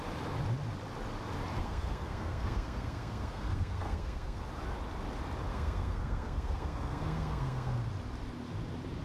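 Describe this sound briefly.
Motor yacht engines running at speed through choppy inlet water, their drone briefly rising and falling in pitch several times, over the wash of breaking waves and wind on the microphone.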